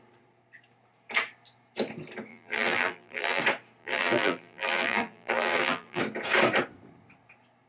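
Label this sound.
ratchet wrench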